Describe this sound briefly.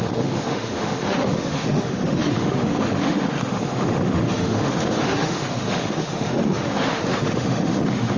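Wind rushing over a phone's microphone during a snowboard run downhill, mixed with the snowboard scraping over packed snow.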